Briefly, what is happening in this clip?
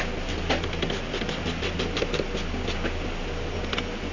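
Small clicks and taps of a hand tool and fingers working at the bare inner steel panel of a GMC Tahoe door.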